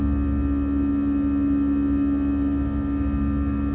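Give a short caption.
Airbus A321 jet engines running steadily during the climb after takeoff, heard inside the cabin: a loud, even drone with a strong low hum over a steady roar.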